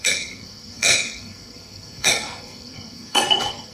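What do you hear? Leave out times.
Metal knife and fork clinking against a ceramic plate as a cooked plantain is cut into pieces: about a dozen sharp clinks at uneven intervals, some in quick pairs, with short gaps between.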